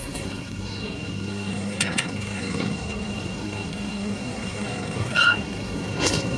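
Steady low motor hum. A short, high pitched chirp comes about five seconds in, and a brief whoosh follows about a second later.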